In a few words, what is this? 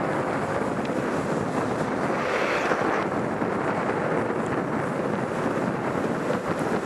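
wind and skateboard wheels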